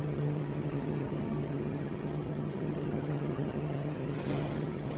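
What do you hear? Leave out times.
Scania DC9 five-cylinder diesel engine of a city bus running steadily under way, heard from inside the cabin as an even hum.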